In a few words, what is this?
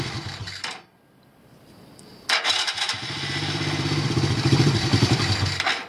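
ATV engine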